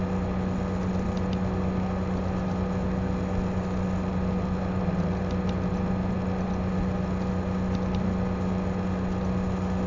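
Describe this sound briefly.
Steady electrical hum with a constant background hiss, the noise floor of the recording, broken by a few faint clicks.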